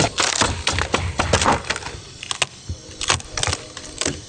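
Claw hammer knocking and prying painted wood siding and trim off a chimney: an irregular series of sharp knocks and wood cracking and splintering.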